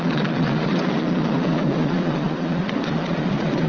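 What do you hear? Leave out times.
Steady wash of surf, with a thin plastic bag crinkling now and then as a cuttlefish is pulled out of it.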